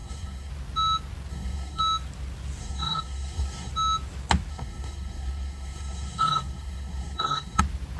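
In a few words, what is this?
car warning chime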